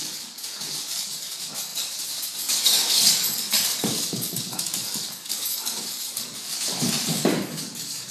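Small dogs scampering and playing on a bare laminate floor, their claws clicking and skittering in quick, uneven runs, with louder scuffles now and then.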